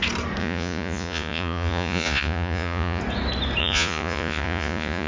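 Bicycle chain being handled and threaded onto the smallest chainring: scattered light clicks and rattles of the chain links over a steady low background hum.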